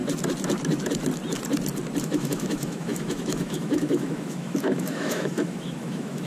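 A knife blade scraping scales off a small sunfish, tail to head, on a plastic cutting board: a quick run of short, scratchy strokes, with one louder stroke about four and a half seconds in.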